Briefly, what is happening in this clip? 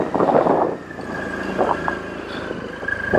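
BMW R 1200 GS Rallye boxer-twin motorcycle riding slowly, its engine running at low revs, with rattles and occasional loud knocks.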